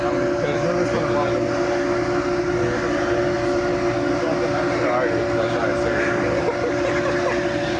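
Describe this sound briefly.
Steady machinery hum holding two low tones under a wash of noise, with faint voices in the background.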